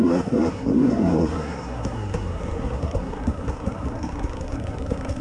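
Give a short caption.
Beta two-stroke enduro motorcycle engine being ridden hard, revving up and down again and again as the throttle is worked.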